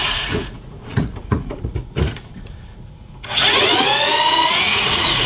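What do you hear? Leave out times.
Reversible electric drill in a drill-guide stand driving a tap to cut threads in the handle screw holes of a steel knife blank. The motor runs in three long stretches, its pitch sliding up and down as the tap loads and unloads.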